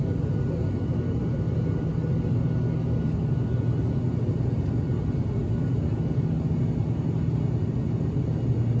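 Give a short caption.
Turboprop airliner's engines and propellers heard from inside the cabin during the climb after takeoff: a loud, steady low drone.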